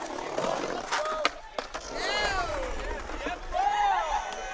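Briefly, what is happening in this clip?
Skateboard wheels rolling on a concrete bowl and grinding along the coping.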